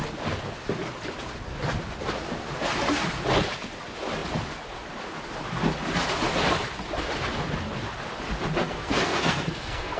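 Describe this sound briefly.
Strong sea wind buffeting the microphone in uneven gusts, with a low rumble, over the wash of choppy waves against the breakwater.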